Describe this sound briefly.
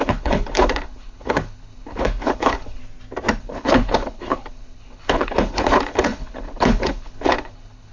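An Orbitouch keyless keyboard being typed on.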